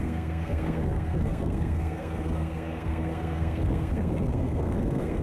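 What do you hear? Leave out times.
Outboard motor of a small fishing boat running steadily under way, a constant engine hum, with wind buffeting the microphone.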